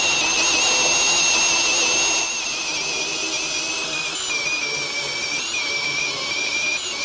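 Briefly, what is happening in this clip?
Cordless drill driver in low speed turning a 2-inch hole saw through a wooden board.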